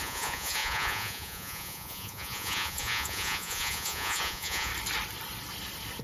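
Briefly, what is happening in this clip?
Kitchen sink sprayer running onto dried pinto beans in a stainless steel colander while a hand stirs them, the beans clicking and rustling under the spray.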